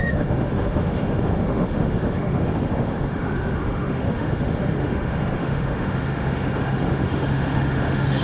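Steady road and engine noise of a vehicle travelling along a highway, with wind on the microphone; a low engine hum grows stronger in the second half, and a few brief faint high tones sound over it.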